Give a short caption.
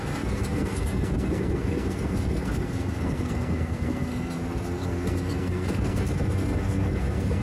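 Can-Am Maverick X3 side-by-side's turbocharged engine running while driving a rough trail, its pitch rising and falling with the throttle. Frequent short knocks and clicks sound over it.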